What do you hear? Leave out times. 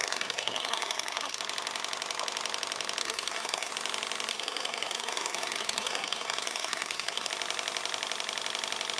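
Stuart D10 twin-cylinder vertical model steam engine running on steam at a fast, steady speed, a rapid even beat of exhaust puffs and mechanical knocking.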